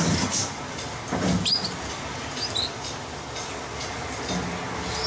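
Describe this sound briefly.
Canaries giving short, high chirps, four or five over the stretch, with several sharp knocks in between.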